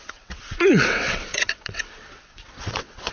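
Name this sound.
breathing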